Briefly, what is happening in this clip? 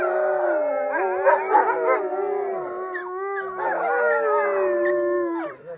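A pack of wolves howling in chorus, several long wavering howls at different pitches overlapping.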